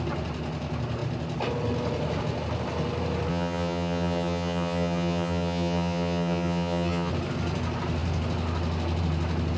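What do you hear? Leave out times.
Brastemp BWT12 top-loading washing machine in its spin cycle: a steady motor hum as the basket spins.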